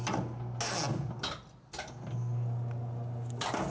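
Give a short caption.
Triumph 5260 electric guillotine paper cutter working through a cut on a stack of postcards: a steady motor hum with several knocks and clatters from the clamp, blade and paper stack.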